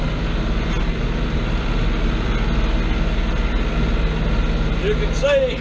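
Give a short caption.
New Holland TN70 tractor's diesel engine running steadily while tilling, heard from inside the cab.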